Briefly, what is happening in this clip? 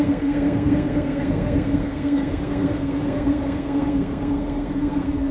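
Steady low mechanical hum: a constant drone note over a low rumble, slowly growing fainter.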